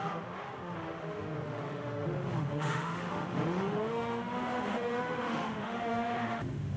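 Several banger racing cars' engines revving and accelerating at once, their pitches rising and falling over each other. The sound changes abruptly near the end.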